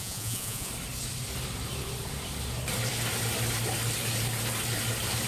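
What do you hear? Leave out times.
Garden hose spraying water onto a tiled floor while a broom scrubs it, over a steady low hum.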